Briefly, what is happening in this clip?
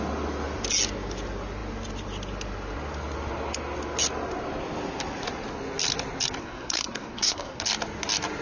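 Ratchet wrench clicking as it tightens the bolts of a plastic rocker cover. A few scattered clicks come first.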